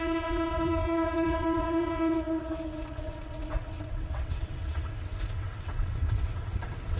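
A diesel railcar's horn sounds once, one steady note held for about two and a half seconds and then fading. It is followed by the train's low rumble with a few faint clicks.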